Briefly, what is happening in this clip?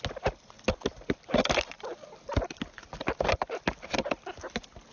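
Chickens pecking at cake right at the microphone: rapid, irregular sharp taps and knocks of beaks, with a few short clucks among them.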